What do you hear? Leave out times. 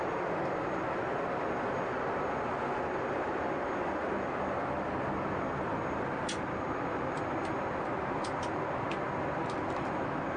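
Steady rushing cabin noise inside a Boeing 747-8i airliner.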